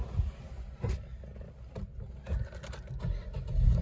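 Vauxhall Corsa's 1.2 petrol engine being started, heard from inside the cabin: a faint low rumble with a few light knocks, growing louder near the end.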